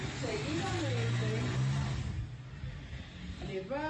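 An indistinct voice over a rushing noise with a low hum, which swells about a second in and fades again.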